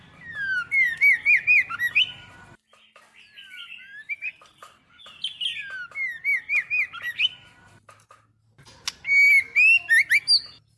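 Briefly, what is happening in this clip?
Female white-rumped shama singing: repeated phrases of short, clear whistled notes that slide up and down, broken by short pauses.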